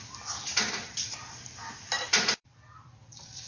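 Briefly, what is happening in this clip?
A fritter of tiny shrimp batter frying in a pan of hot oil.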